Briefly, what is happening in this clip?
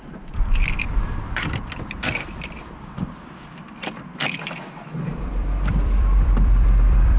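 Car door opening and keys jangling as the driver gets in and puts the key in the ignition, with scattered clicks and knocks.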